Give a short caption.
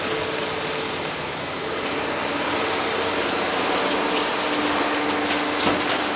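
Liebherr R 946 crawler excavator at work: diesel engine running steadily with a hydraulic whine, broken by a few sharp knocks.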